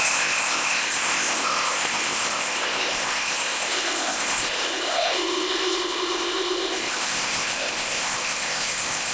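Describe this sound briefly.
Benchtop table saw running and ripping wooden boards.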